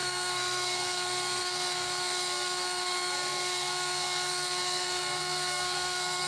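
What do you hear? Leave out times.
Proxxon rotary tool running as the spindle of a hobby 3-axis CNC router, a steady high-pitched whine as its bit cuts into a wooden sheet.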